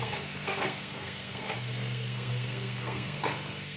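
Cooked rice being stirred into a thickened tamarind mixture in a hot pan: a steady sizzle, with a spoon scraping the pan a few times, sharpest about three and a half seconds in.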